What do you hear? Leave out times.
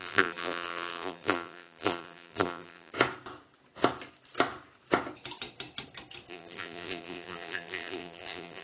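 A knife chopping carrots on a wooden cutting board.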